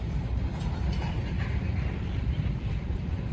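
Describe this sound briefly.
Freight train of covered hopper cars rolling past at close range: a loud, steady low rumble of the cars' wheels on the rails.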